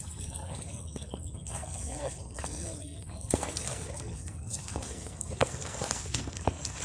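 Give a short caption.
Sea water sloshing and trickling against breakwater rocks, with a few sharp clicks scattered through.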